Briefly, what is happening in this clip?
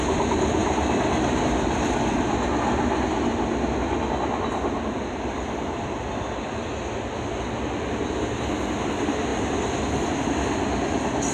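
Double-stack intermodal train's container well cars rolling past at speed: a steady rumble and rattle of steel wheels on rail that swells and eases, with a couple of brief high squeaks.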